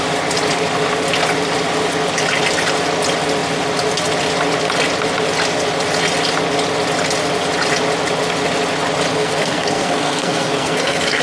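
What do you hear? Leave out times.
Steady rain falling, with water running and splashing on the street and scattered sharper drips close by.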